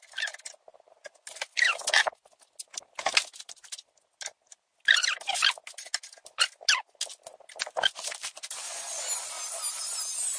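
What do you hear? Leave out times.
Metalworking on a steel gas-cylinder stove: short, cut-together stretches of crackling arc welding and tools scraping and squealing on steel.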